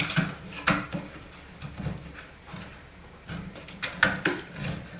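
Old knob-and-tube wires being pulled into a plastic ceiling junction box by hand: irregular scrapes, rubs and light clicks of wire and plastic against each other and the wooden joist.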